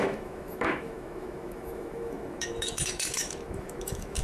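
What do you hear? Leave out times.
Rapid, irregular metallic clicks and clacks of a Bersa TPR9 pistol being field-stripped and reassembled by hand at speed. The slide, recoil spring and guide rod are pulled apart, set down on a cloth mat and fitted back together.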